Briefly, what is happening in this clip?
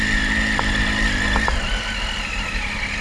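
Triumph Tiger 800 XC's three-cylinder engine running at low speed, revs rising and falling with the throttle. A few sharp knocks and rattles come from the bike jolting over the rough track.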